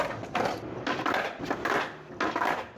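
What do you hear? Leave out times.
Skateboard clattering on stone paving during beginner trick attempts.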